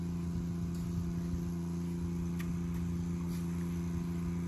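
An engine running steadily at one pitch, with a few faint scrapes of a shovel turning fertilizer granules over a tarp.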